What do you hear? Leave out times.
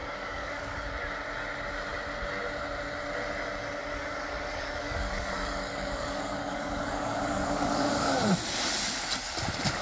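Self-built electric surfboard's motor whining steadily and getting louder as it approaches.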